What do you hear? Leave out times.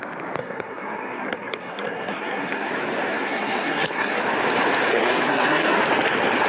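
Fast water rushing and churning around a rider on a wild-water river slide, heard from right at the water surface.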